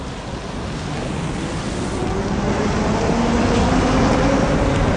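Street traffic noise, a steady rushing of passing cars that slowly grows louder.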